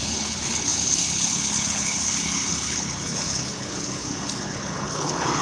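An engine running steadily, with a hiss over it.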